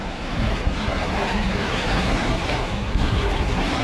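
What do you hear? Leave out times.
Baltic Sea waves washing onto a sand spit, with wind buffeting the microphone in a steady low rumble.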